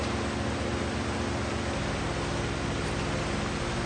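Steady loud rushing noise from a fish-processing line, with low droning tones underneath that shift in pitch every couple of seconds.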